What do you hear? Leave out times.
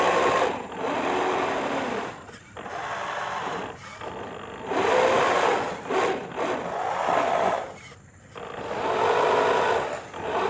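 RC model boat's DC 775 electric motor whining, driving a four-blade stainless propeller.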